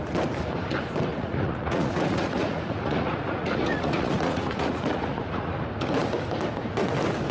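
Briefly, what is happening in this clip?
Aerial fireworks shells bursting in a dense, unbroken barrage of overlapping bangs.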